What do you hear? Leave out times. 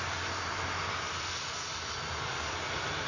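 Handley Page Victor's four Rolls-Royce Conway turbofan engines running as the bomber taxis.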